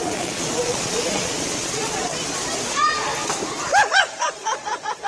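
Splashing water and echoing voices at an indoor swimming pool as a boy belly-flops off a starting block into the water. From about three and a half seconds in, someone laughs in a quick ha-ha-ha rhythm.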